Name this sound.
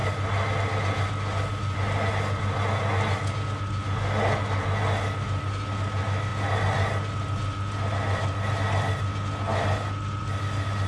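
lathe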